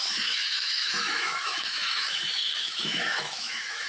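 Chicken pieces frying in hot oil in a kadhai, a steady sizzling hiss, with a metal spatula scraping and stirring through them now and then as the meat browns.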